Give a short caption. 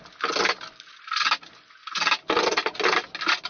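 Steel bar clamps and tools clinking, rattling and knocking as they are handled on a plywood workbench, in many quick irregular clatters while a glued face frame is clamped up.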